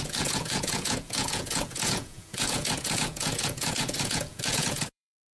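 Typewriter keys clacking in a rapid, uneven run of strikes. There is a short pause a little past one and a half seconds in, and the typing stops abruptly about four and a half seconds in.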